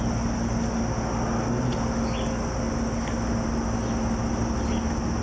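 Steady chorus of insects shrilling, with a low steady hum underneath.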